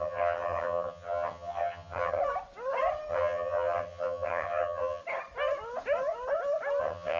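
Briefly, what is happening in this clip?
A pack of beagles baying and bawling together in overlapping cries, nearly unbroken with a couple of brief lulls: hounds in full cry running a rabbit's scent trail.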